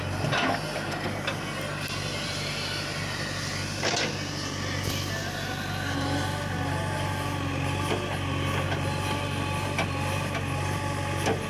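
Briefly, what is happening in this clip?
JCB 3DX backhoe loader's diesel engine running steadily while its backhoe arm digs and dumps soil.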